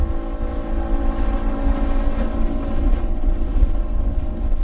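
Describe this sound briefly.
A 50-horsepower outboard motor running steadily at cruising speed, its engine tone holding a constant pitch, with heavy wind buffeting the microphone.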